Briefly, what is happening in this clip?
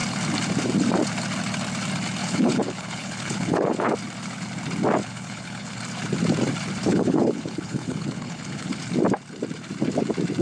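An old tractor engine running steadily as it pulls a grain binder, the sound slowly fading as the rig moves away.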